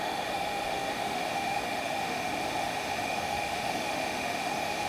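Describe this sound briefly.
A flow bench runs steadily, pulling air through the intake port of a 7.3 IDI diesel cylinder head at about 28 inches of depression. It makes a continuous rushing of air and motor noise.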